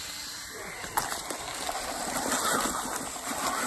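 A small knock about a second in, then rustling in dry leaf litter that grows louder as an electric RC truck drives off over the forest floor.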